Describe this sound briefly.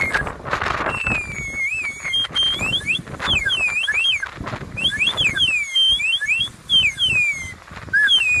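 Waves breaking and washing over a rocky pebble shore, with wind on the microphone, rising and falling. Above it runs a busy, irregular stream of short, high, swooping chirps.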